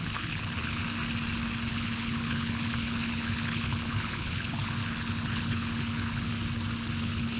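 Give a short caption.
Portable gas-canister camping stove burning steadily under a frying pan, with food sizzling in oil: a continuous hiss over a steady hum.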